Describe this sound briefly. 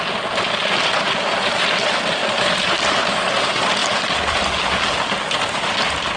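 A pineapple wedge rubbing against the frozen surface of a turning hand-cranked ice cream drum.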